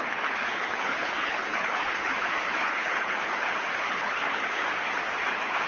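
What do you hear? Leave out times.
Audience applauding.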